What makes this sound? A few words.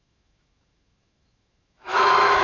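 electric motor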